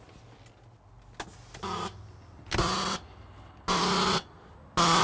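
Brake Releaser de-icer on a tractor-trailer's red emergency air line giving short honking buzzes, four or five about a second apart, getting louder from about one and a half seconds in. The trailer's air pressure is driving the de-icing fluid through to the trailer's frozen brake lines. A low steady hum runs underneath.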